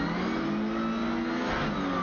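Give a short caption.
Ford Cortina race car heard from inside the cabin, its engine pitch climbing and dropping again and again as it accelerates, shifts and slows, with tyres squealing at times.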